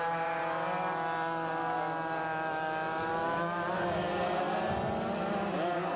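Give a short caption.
Several go-kart engines running at race speed together. Their pitch rises and falls over and over as the karts accelerate and ease off around the track.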